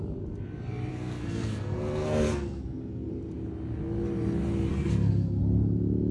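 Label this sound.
motorcycle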